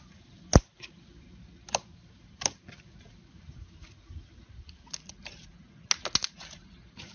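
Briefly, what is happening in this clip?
Glossy slime being pressed, squeezed and stretched by hand, giving off sharp clicks and pops from trapped air at irregular intervals.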